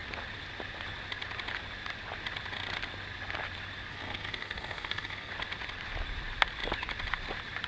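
Steady outdoor background hiss with scattered faint clicks and crackles over a low hum, with one sharper click about two-thirds of the way through; no speech.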